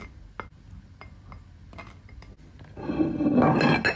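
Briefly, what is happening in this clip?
Ceramic bowls, plates and utensils clinking and knocking together in a string of separate clatters.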